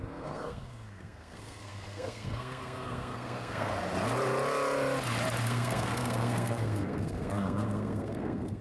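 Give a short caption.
Historic rally car engines revving hard on a gravel stage, pitch climbing and dropping again and again through gear changes, with gravel scraping under the tyres.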